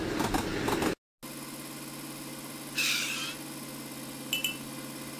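A shinkansen rushes past with a loud rumble and rail clatter, cut off abruptly about a second in. A dump truck's diesel engine then idles steadily, with a short hiss about halfway through.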